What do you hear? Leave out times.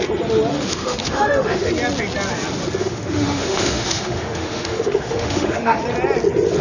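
Domestic pigeons cooing, a series of low repeated coos, with faint voices in the background.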